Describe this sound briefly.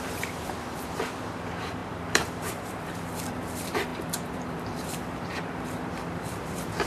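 American pit bull terrier jumping at and hanging from a spring-pole rope toy.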